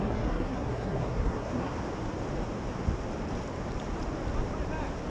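Rushing whitewater around an inflatable raft, a steady rush with a low rumble, with wind buffeting the camera microphone.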